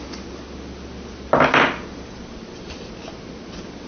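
Matte-laminated tarot cards being handled: a short, sharp rustling snap about one and a half seconds in as a card slides against the deck, with a few faint taps of the cards around it.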